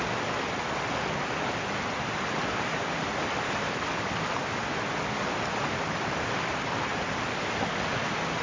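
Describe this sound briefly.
Steady, even rushing noise at a constant level, with no distinct sounds standing out.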